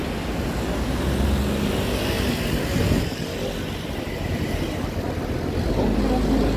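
Street traffic: a motor vehicle passing with engine and tyre noise that swells and cuts off about halfway through, then a steady low engine rumble near the end.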